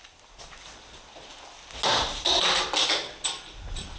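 A quick cluster of knocks and scrapes, about two seconds in, lasting around a second, then a softer thud.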